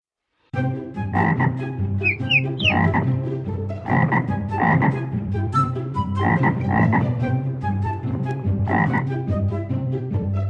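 Repeated frog croaks, short rasping calls a second or so apart, over steady low held tones. They start suddenly about half a second in, after silence, with a few quick rising chirps among the early croaks.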